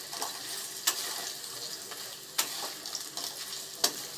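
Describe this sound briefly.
Soy-sauce mixture sizzling in a frying pan as fried potato pieces are stirred into it with a wooden spatula. Scrapes and knocks of the spatula against the pan run through the sizzle.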